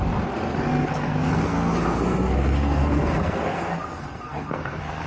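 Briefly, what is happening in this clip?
Heavy diesel trucks driving past, their engines running loud and swelling as each comes by, with cars passing among them.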